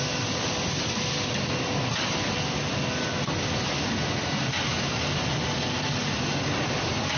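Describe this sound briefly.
Automatic case making machine running: a steady, loud hiss of air with occasional faint clicks and knocks from the mechanism.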